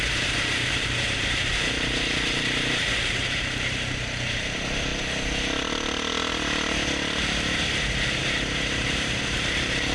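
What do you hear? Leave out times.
Honda XR400's air-cooled single-cylinder four-stroke engine running under way, its note rising and falling as the throttle is worked and gears change.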